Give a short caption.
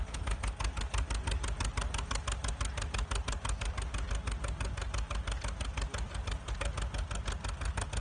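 A vintage John Deere two-cylinder tractor engine pulling a mounted plough through the soil under load, with a rapid, even exhaust beat.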